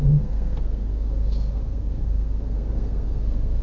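Steady low rumble inside the cabin of a 2020 MINI Cooper S Countryman, its engine running as the car creeps into a parking manoeuvre. A faint short high tick comes about one and a half seconds in.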